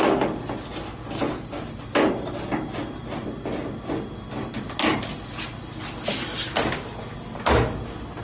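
Clicks and knocks of a screwdriver and hands on the metal and plastic cabinet and control panel of a Samsung front-loading washer, as screws along the panel's top edge are worked out and the panel is taken hold of. About five separate knocks, with a deeper thump about seven and a half seconds in.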